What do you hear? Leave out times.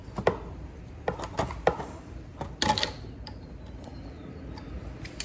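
Socket ratchet clicking in short irregular runs as it loosens the 10 mm gearbox drain plug on a GY6 scooter engine.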